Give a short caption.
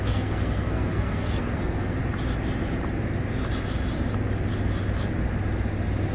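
Steady outdoor city background noise, a continuous low rumble with no distinct events.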